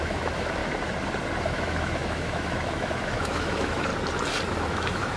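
Steady background hiss, with a few faint soft clicks about three and a half and four and a half seconds in from fingers rubbing turmeric into raw fish pieces on a steel plate.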